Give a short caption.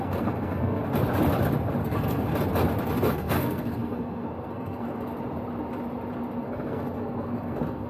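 Cab of a Dual Mode Vehicle, a Toyota Coaster-based minibus, running in road (bus) mode: steady engine and tyre noise.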